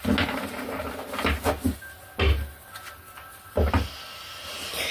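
Tarot cards being handled on a table: a handful of sharp taps and knocks as the deck and cards are set down and moved, the loudest about two and a half seconds in.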